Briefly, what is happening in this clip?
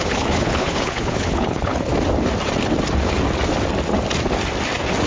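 Wind buffeting the microphone in heavy gusts over the steady rush and splash of the bow wave along the hull of a Tartan 10 sailboat driving fast while heeled over.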